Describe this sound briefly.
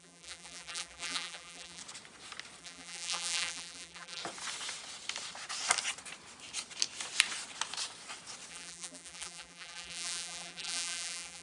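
Close-up paper rustling and crinkling as the pages of an old book are handled, turned and smoothed flat, with small clicks and taps among them.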